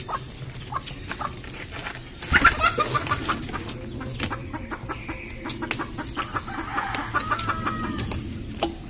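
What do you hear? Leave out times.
Chickens calling several times in the background, clucking and crowing. Close by are repeated clicks and knocks of shellfish and a spoon being handled while eating.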